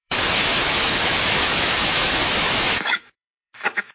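Steady hiss of static-like white noise for about three seconds, cutting off abruptly, followed by two very short blips.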